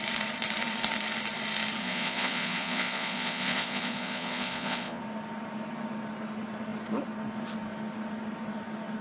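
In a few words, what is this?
welder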